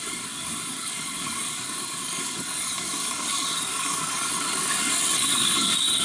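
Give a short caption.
Motorised LEGO trains running on plastic track: a steady whirring hiss of motors and wheels.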